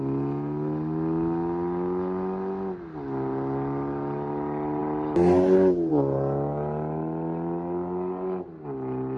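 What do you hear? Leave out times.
BMW X4 G02's 2.0-litre turbocharged four-cylinder engine through an aftermarket RES valved exhaust, accelerating hard through the gears. The revs climb and drop back at each upshift, many times over.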